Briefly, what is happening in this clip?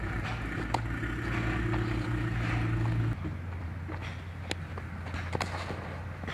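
Ambient field sound during baseball infield practice: a steady low hum with a few scattered sharp pops of a baseball striking a leather glove.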